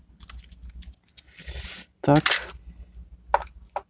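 Light clicks and a brief soft rustle of small objects handled on a workbench, ending with two sharp clicks as things are set down.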